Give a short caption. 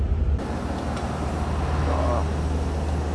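Deep, steady engine rumble heard from inside a vehicle on the airport apron.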